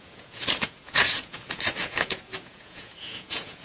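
A trading card handled between fingers: a scatter of faint, short rustles and ticks, irregularly spaced.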